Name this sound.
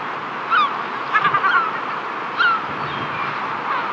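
birds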